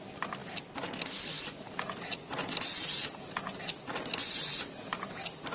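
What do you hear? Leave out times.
Automatic pre-insulated terminal crimping machine running through its repeating cycle: a steady mechanical clatter.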